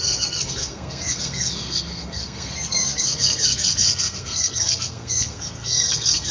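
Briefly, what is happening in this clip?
A small group of babblers chattering together: rapid runs of squeaky, falling notes that come in several loud bursts.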